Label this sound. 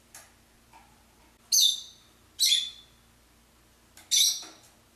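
parrot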